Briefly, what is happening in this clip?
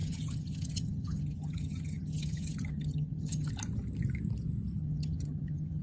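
Small water splashes and drips, scattered and irregular, from hands digging for freshwater clams in shallow muddy water, over a steady low rumble.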